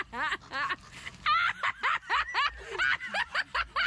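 People laughing hard, a fast run of short, high ha-ha sounds.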